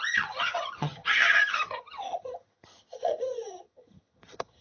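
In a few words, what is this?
child laughter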